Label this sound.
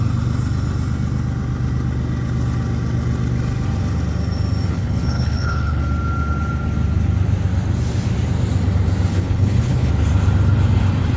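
freight train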